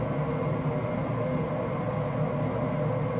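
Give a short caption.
Drum coffee roaster running just after the drop, its cooling tray's stirring arms turning freshly roasted beans while the fans run: a loud, steady mechanical whir.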